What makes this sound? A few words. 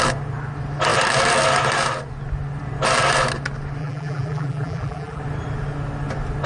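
welder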